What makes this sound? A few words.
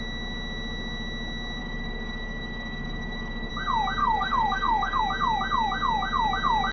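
police siren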